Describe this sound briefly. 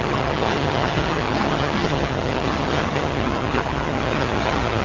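River whitewater rushing and splashing steadily, with wind buffeting the microphone and a few low thumps.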